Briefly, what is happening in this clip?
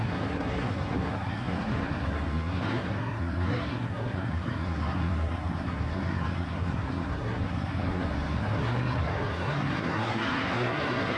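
Two drag cars, a silver 1971 Chevelle and a yellow Nova, rumbling at the starting line.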